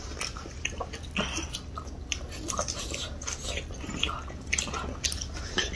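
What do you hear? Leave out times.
Close-up chewing and biting of crunchy snack food, with irregular small crunches and wet mouth clicks.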